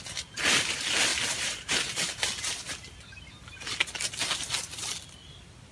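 Red junglefowl rooster scuffling through dry leaf litter, in bursts of rustling about half a second in, again around three and a half seconds in, and briefly near the end.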